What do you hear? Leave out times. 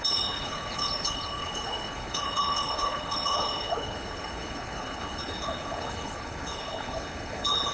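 Sheep bells clanking and ringing in irregular bursts as the sheep move and feed.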